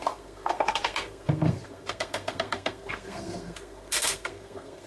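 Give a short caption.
Bosch kitchen machine's blender blending orange pieces and water.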